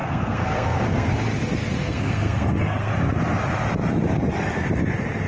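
Mercedes-Benz single-deck city bus driving past close by, its engine and tyres making a steady low drone, with wind noise on the microphone.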